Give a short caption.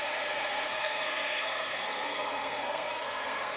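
Handheld electric hair dryer running steadily on a constant setting, blowing wet acrylic paint across canvases in a Dutch pour.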